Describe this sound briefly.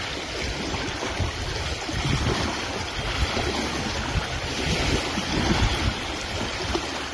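Wind gusting on a phone's microphone, with small waves lapping at a rocky lakeshore.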